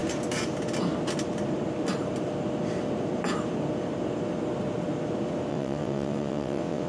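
Steady electrical hum of running equipment, with a couple of faint steady tones, broken by a few light clicks, the sharpest about two and three and a half seconds in.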